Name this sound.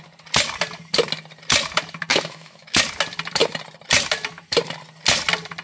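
explosion rammer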